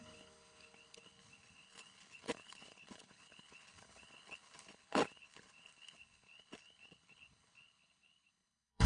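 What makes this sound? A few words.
frog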